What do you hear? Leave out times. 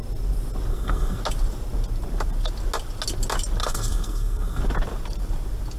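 A steady low rumble of a Toyota Land Cruiser 120's engine and tyres, heard inside the cabin at low speed.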